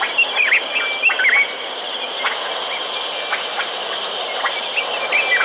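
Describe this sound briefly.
Chorus of frogs and insects at a waterhole: a steady high pulsing trill over a hiss of background noise.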